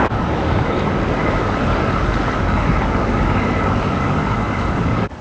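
Steady outdoor background noise of wind and distant traffic. It drops abruptly twice where clips are cut together, and a faint steady whine runs through the middle part.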